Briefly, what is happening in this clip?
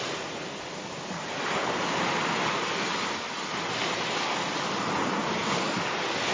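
Stormy surf.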